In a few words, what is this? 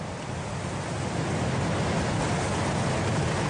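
noise swell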